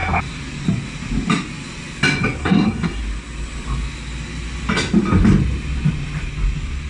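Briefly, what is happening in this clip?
Dishes and kitchen utensils clinking and knocking against each other and the counter in a few separate clatters.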